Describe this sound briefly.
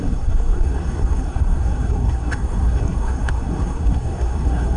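Handheld metal-detecting pinpointer beeping in short rapid bursts of high beeps, on and off, as it signals metal close to its tip in the dug hole.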